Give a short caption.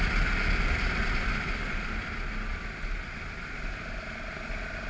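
BMW F650GS motorcycle riding along a gravel road.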